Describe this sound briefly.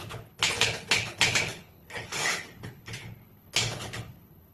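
Olivetti Studio 46 manual portable typewriter being typed on: fast runs of clacking keystrokes broken by short pauses.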